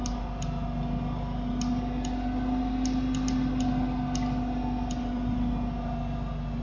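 Scattered sharp clicks of a computer mouse and keyboard in use, about a dozen at uneven intervals, over a steady low hum.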